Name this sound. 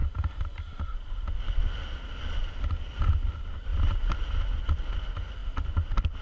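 wind noise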